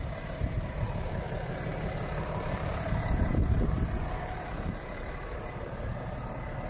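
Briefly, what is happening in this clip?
Volvo FH 540 truck's 13-litre straight-six diesel engine idling steadily.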